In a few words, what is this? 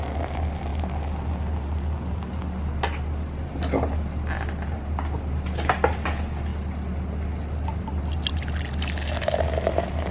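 water pouring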